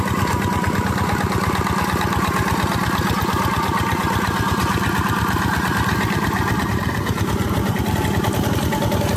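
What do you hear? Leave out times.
Kubota two-wheel walking tractor's engine running steadily under load as it drags cage wheels and a disc plough through wet paddy mud.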